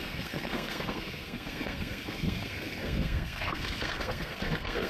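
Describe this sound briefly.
Mountain bike descending a rough dirt trail: tyres rumbling over dirt and rocks, with frequent short knocks and rattles from the bike, and wind buffeting the microphone.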